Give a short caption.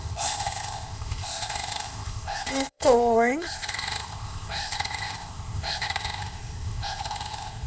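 Large birds honking.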